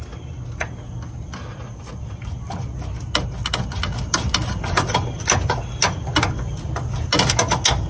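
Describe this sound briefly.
Light metallic clicks and taps of a flare wrench working a torch-heated, rusted brake-line fitting on a truck's master cylinder.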